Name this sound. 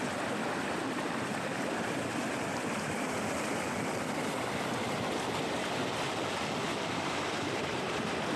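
rushing water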